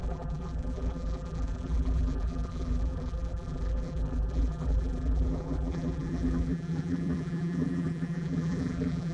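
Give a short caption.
Can-Am Outlander 1000 ATV's V-twin engine running steadily at trail speed, heard from on board.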